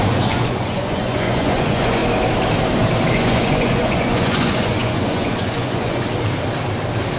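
Articulated trolleybus passing close by on cobblestones: a steady hiss and rumble of tyres over a low hum, easing slightly toward the end.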